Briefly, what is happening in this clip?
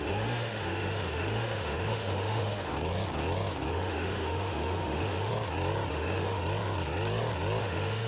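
Stihl FS-561C two-stroke clearing saw running at high revs as it cuts and mulches blackberry bramble.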